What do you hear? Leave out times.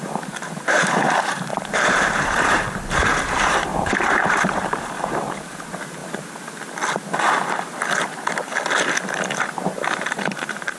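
Water sloshing and splashing around a swimmer pushing a floating plastic basin, with the crinkle of wet plastic rubbish being handled.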